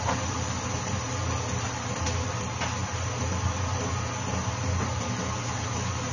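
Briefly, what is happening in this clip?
Napa cabbage sizzling in a frying pan over a gas burner, with a steady low hum underneath.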